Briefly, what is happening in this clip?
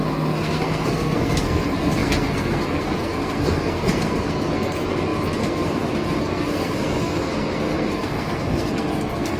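Interior of a Scania N230UD double-decker bus on the move: its 9-litre five-cylinder diesel and drivetrain running under a steady rumble of road noise, with a faint whine that slowly rises and falls in pitch as the bus speeds up and slows. A few brief rattles from the body and fittings.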